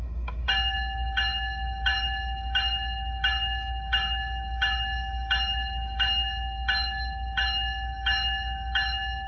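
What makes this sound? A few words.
train bell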